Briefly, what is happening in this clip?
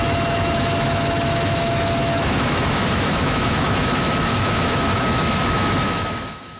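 Steady noise of a military helicopter in flight, heard from inside the cabin at an open gunner's door, with a constant high whine over the rotor and engine noise.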